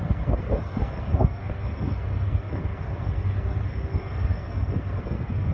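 Wind buffeting the microphone in irregular low thumps over the steady low drone of a car ferry's engines, with a faint steady high whine.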